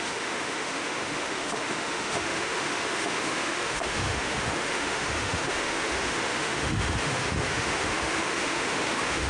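Steady hiss of falling rain, with a few faint taps and low thuds.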